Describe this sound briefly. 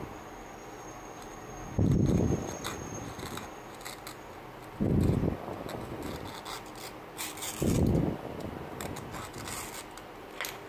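Daiso 60-degree 9mm snap-off cutter blade, held bare in the fingers, scraping and slicing through a sheet of paper.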